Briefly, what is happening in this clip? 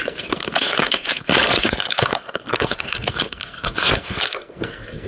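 Irregular crinkling and rustling with many small clicks and knocks, the sound of objects being handled and moved.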